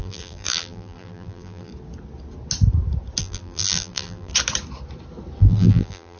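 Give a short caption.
Handling noise from a large-format camera lens on its metal lens board being turned in the hands: scattered sharp clicks and light knocks of metal and fingers, with soft low thumps between them.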